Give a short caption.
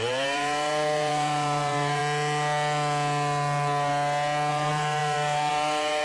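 Yojimbo 300-watt electric finishing palm sander running on a plywood board: a steady, loud motor hum.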